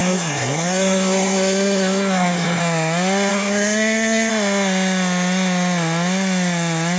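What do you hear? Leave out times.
Two-stroke chainsaw cutting into the base of a dead standing tree.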